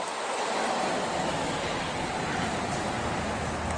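A large vehicle passing close by: a loud, steady rushing noise, with a low hum coming up in the second half.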